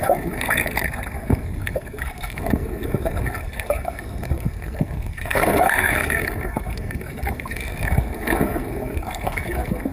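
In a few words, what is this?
water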